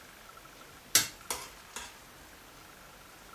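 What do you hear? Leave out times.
Near-quiet room with a few short, sharp clinks of a utensil against a stainless steel pot.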